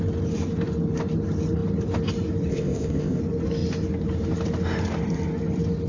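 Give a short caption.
Airliner cabin noise during the landing approach: a steady low roar of engines and airflow with a steady hum running through it, and a few faint clicks.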